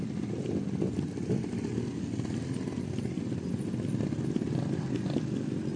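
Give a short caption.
Several trials motorcycle engines idling and being blipped, a steady mixed engine rumble.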